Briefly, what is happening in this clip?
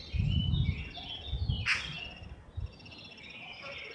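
Birds chirping and singing without a break.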